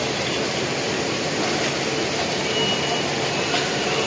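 Diesel engines of intercity buses idling: a steady, even rumble.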